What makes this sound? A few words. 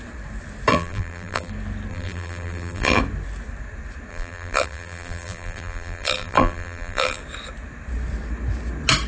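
frying pan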